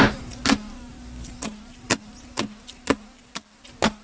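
Scattered light clicks of trading cards in clear plastic holders being shuffled and tapped together in the hands, two sharper ones in the first second, then fainter ones about every half second and another sharper one near the end.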